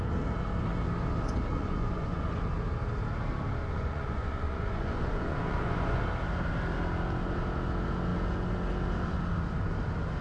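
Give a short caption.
Motorcycle engine running steadily while riding along the road.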